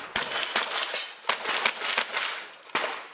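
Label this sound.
shotgun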